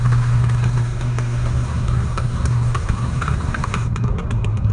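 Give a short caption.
Aerosol spray-paint can hissing steadily as matte black paint is sprayed onto a car's alloy wheel, with small clicks and a steady low hum beneath.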